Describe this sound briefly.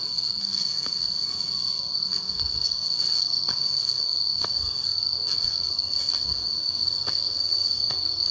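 Insects chirring in one steady, unbroken high-pitched drone, with scattered light taps of footsteps on a stony path.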